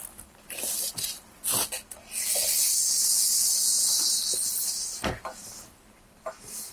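Steel tape measure being hooked on the end of a pine board, then its blade drawn out along the board with a steady hissing rasp for about three seconds, ending in a sharp click, with a few lighter clicks and taps before it.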